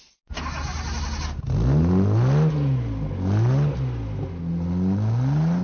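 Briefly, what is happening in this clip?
Two short bursts from a power tool.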